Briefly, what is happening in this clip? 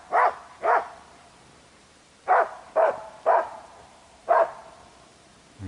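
Hunting dog barking up a tree at a squirrel, marking where the squirrel is.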